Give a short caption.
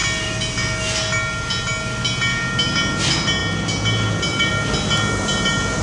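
Norfolk & Western 611's three-chime steam whistle blowing: two short blasts.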